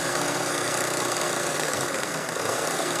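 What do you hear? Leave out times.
Sewing machine running fast and steadily, stitching a machine-embroidery border.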